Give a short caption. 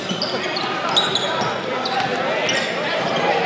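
A basketball dribbled on a hardwood gym court, with the voices of players and spectators throughout.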